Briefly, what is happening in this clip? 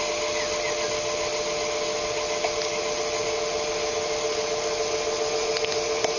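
KitchenAid Artisan stand mixer running steadily, its motor and gears whirring as the beater turns dough and flour in the steel bowl, with a few faint ticks.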